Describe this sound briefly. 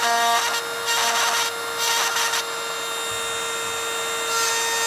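Handheld rotary tool running with a steady high whine while its fine engraving bit scratches lines into a thin metal lure blade, the scratching coming in short repeated strokes over the motor.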